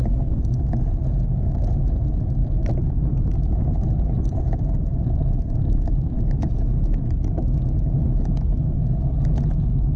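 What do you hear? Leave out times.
Wind buffeting on a bike-mounted action camera's microphone together with tyre and road rumble from a road bike riding on asphalt, a loud steady rushing low noise scattered with many small clicks.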